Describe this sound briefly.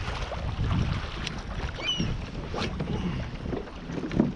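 Wind buffeting the microphone over water lapping against a kayak hull.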